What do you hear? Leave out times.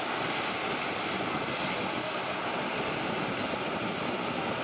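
Bombardier Q400 turboprop taxiing, its Pratt & Whitney PW150A engines and six-bladed propellers running with a steady whine.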